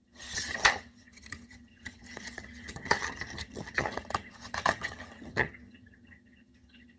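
Pages of a book being turned and handled: a papery swish about half a second in, then a run of short rustles and taps.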